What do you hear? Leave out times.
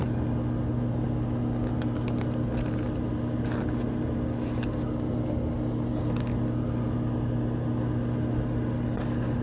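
Trading cards and clear plastic being handled over a steady low hum: soft scratchy taps and rustles.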